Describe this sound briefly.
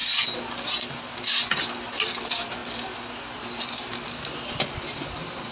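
A wooden spatula stirring vegetables in a stainless steel pot of simmering soup.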